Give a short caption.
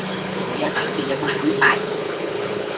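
Passing motor vehicles.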